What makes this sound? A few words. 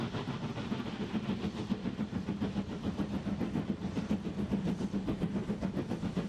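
steam train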